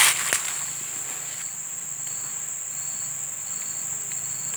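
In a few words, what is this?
fishing rod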